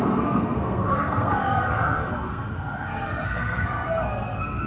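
Riders on a wooden roller coaster screaming, many overlapping rising-and-falling wails, over a steady rumble.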